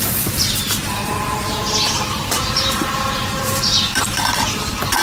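A puppy eating a slice of cooked vegetable, a quick run of wet clicks and smacks of chewing and licking about four and a half seconds in. Birds chirp faintly.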